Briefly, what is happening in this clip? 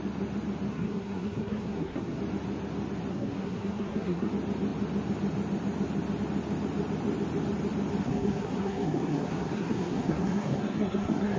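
Class M4 diesel-electric locomotive running as it rolls slowly alongside, its steady engine drone growing louder as it comes close.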